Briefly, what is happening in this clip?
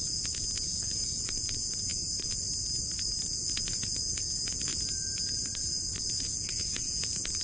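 Steady high-pitched chirring of crickets at night, with many scattered sharp clicks over it.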